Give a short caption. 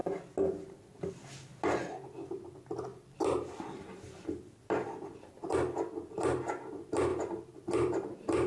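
Large steel tailor's shears snipping a series of short cuts into the seam allowance of a stitched neckline.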